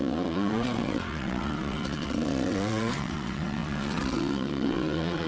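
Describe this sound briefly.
Dirt bike engine running hard, its pitch rising and falling again and again as the throttle is worked.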